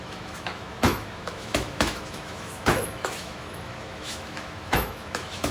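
Boxing-gloved punches landing on an Everlast heavy bag: about four loud thuds at uneven intervals, with softer knocks in between.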